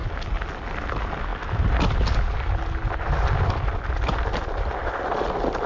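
Wind buffeting an action camera's microphone during an electric scooter ride: a heavy, uneven rumble that swells about one and a half seconds in, with frequent sharp clicks and knocks throughout.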